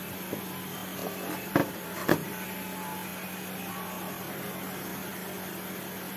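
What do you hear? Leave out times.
A steady low hum.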